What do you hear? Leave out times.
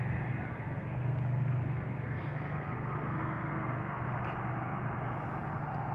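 Steady outdoor city ambience: a continuous low hum and rush, typical of distant traffic.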